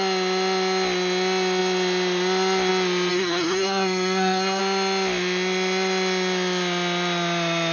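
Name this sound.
chainsaw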